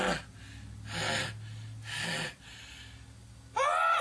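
A man's non-verbal vocal noises: a short falling grunt at the start, then two loud breathy gasps about a second apart, then a loud strained wailing cry near the end.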